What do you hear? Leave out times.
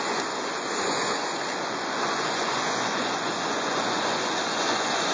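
Sea surf washing and churning over shoreline rocks with the incoming tide: a steady rush of foaming water.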